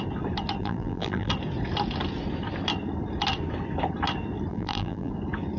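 Fishing reel clicking irregularly as a fish is reeled in from the boat, a dozen or so sharp ticks, some ringing briefly, over a steady low rumble.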